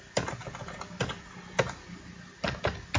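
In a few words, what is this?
keyboard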